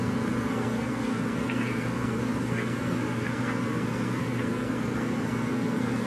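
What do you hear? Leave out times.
Aquarium equipment running: a steady low electrical hum from the tank's pump or filter over a constant hiss of moving water, with a few faint small ticks.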